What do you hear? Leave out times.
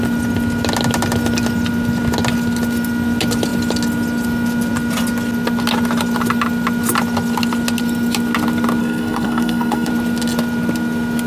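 Scattered clicks and light knocks of hands and parts being handled in a car's engine bay during reassembly, over a steady low hum.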